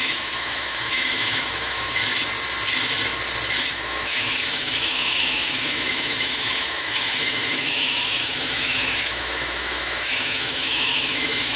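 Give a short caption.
Belt grinder running with a forged steel blank being surface ground across its contact wheel: a steady hiss of abrasive belt on steel.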